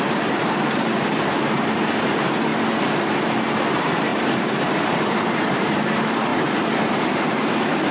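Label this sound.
rowing machine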